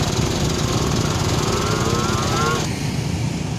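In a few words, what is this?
road traffic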